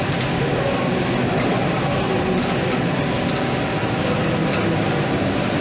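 A few scattered faint metallic clicks of a wrench and fittings on a band-saw blade-guide roller being adjusted, over a steady low background hum.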